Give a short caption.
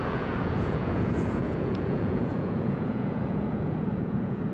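Jet airliner's engines running close by.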